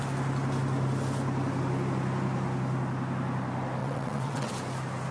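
An engine running steadily: a constant low hum with overtones that starts and cuts off abruptly.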